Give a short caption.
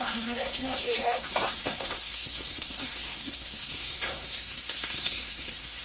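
Burgers and buns sizzling on a Blackstone steel flat-top griddle, a steady frying hiss. A metal spatula scrapes and taps on the cooktop a few times.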